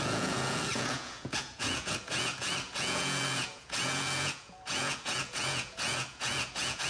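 Cordless impact driver fitted with a drill bit, drilling out a plastic rivet. It runs for about a second at first, then in many short trigger pulses with a couple of longer runs, each with a whine that rises as the motor spins up and falls as it stops.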